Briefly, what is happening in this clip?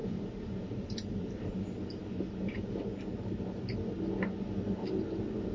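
Close-up chewing and soft, wet mouth sounds, with scattered small sharp clicks throughout.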